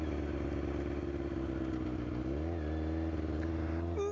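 2003 Kawasaki ZX-6R's inline-four engine running at a steady cruise. Its pitch dips briefly and rises again about two and a half seconds in, and the sound cuts off abruptly near the end.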